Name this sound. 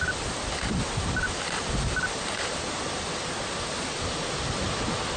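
wind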